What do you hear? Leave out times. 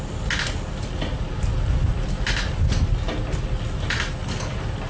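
Rear freehub of a full-suspension electric mountain bike ratcheting as the cranks or wheel are turned.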